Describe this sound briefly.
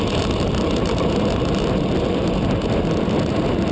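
Steady wind rush and road rumble picked up by a camera mounted on the handlebars of a road bike ridden at race speed, with two brief knocks.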